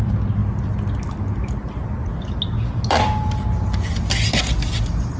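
Water being poured into the intake ports of a 2.0T TFSI cylinder head to leak-test the intake valves, quiet trickling and dripping over a low shop hum. A single sharp knock with a short ring about three seconds in, then a few small ticks.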